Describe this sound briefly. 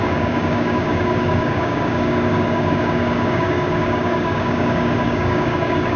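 Monarch metal lathe running steadily with the spindle turning and no cut being taken.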